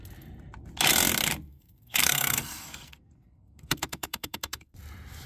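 Cordless DeWalt 20V 1/2-inch impact wrench hammering in short bursts on a 24 mm lower clevis fork bolt. The last burst is a quicker, rattling run of separate strikes. The bolt is seized and does not want to come out.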